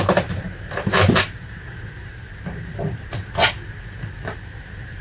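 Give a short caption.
Scattered small clicks and taps of a screwdriver and loose screws being handled against a laptop's plastic base and the table.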